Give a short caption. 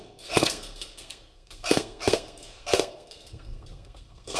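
Airsoft guns firing single shots: about nine sharp pops, irregularly spaced.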